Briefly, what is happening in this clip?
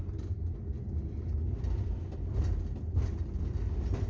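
Door warning buzzer on a Ganz electric rail vehicle giving a steady tone.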